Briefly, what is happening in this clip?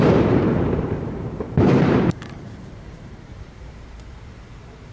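Trueno Champion No. 3 firecrackers going off: seven sharp bangs at uneven intervals.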